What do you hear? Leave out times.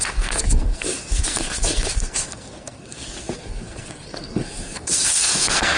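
Rustling and light knocks of papers being handled at an outdoor podium microphone.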